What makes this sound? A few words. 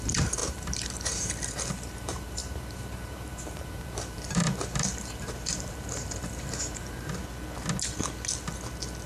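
chewing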